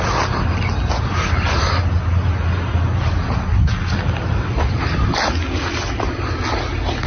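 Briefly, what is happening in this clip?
Footsteps through grass and the rustle of a handheld phone being carried, with a few sharper clicks, over a steady low rumble.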